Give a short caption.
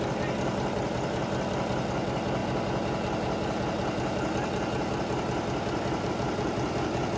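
Ship's port main engine, a large inline marine diesel, running on a test run.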